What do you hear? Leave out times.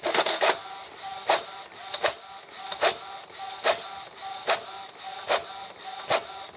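Epson XP-950 inkjet printer printing a colour copy with its lid open.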